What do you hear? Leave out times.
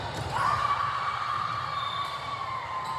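Indoor volleyball rally in an echoing gym with steady crowd chatter.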